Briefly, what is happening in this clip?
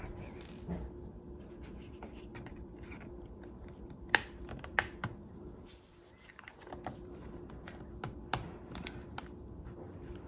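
Scattered small clicks, taps and scrapes of fingers and a thin pry tool working the internal battery of an opened Lenovo x240 laptop loose.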